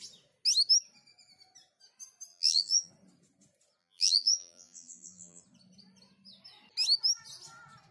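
Male Van Hasselt's sunbird (kolibri ninja) singing: sharp, high, sweeping chirps about every one and a half seconds, a brief thin whistle midway, and a fast buzzy trill near the end.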